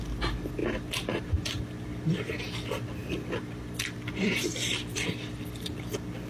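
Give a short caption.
A person chewing and eating gamjatang (Korean pork bone soup): scattered sharp clicks and soft smacks.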